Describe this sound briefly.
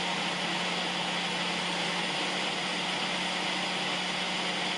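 Ninja 1200-watt blender motor running its Auto IQ smoothie program, blending frozen fruit and milk in the 24-ounce cup: an extremely loud, steady whir.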